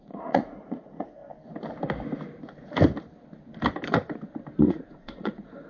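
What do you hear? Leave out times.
Scattered clicks and knocks of an airsoft rifle's buttstock being handled and pushed back onto the rear of the gun.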